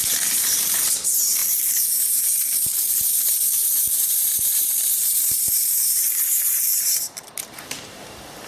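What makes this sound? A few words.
toy motor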